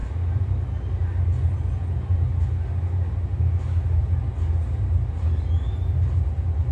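Steady low rumble of the NASTAR human-rated centrifuge running during a profile, heard from its control room.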